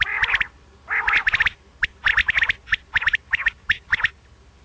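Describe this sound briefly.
Common quail (batair) calling: quick sharp notes in twos and threes, mixed with several longer rasping calls. A recorded male quail call of the kind played to lure quail for netting.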